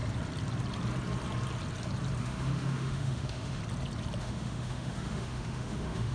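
Water from a small rock waterfall splashing steadily into a garden fish pond.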